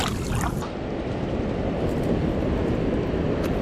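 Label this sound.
sea waves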